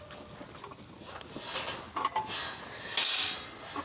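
Two-wheeled oxygen-acetylene cylinder cart rolling over rocky dirt, rattling and rubbing as its wheels catch on the rocks, with a louder brief scrape about three seconds in as it is brought to a stop.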